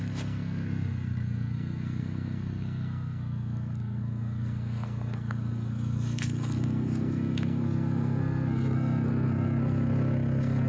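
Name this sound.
UTV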